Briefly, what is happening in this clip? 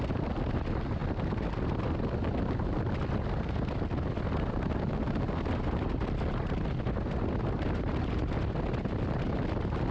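Steady, loud wind buffeting on the microphone of a 2019 Can-Am Ryker Rally three-wheeled motorcycle cruising at highway speed, with the machine's running and road noise underneath.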